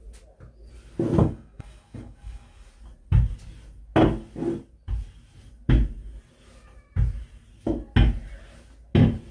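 Rolling pin working dough on a worktop: a series of dull knocks, irregularly spaced at roughly one a second.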